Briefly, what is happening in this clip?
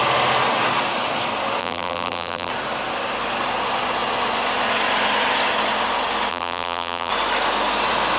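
Semi truck's diesel engine and road noise heard from inside the cab while driving. The engine note rises and falls several times as the truck changes speed.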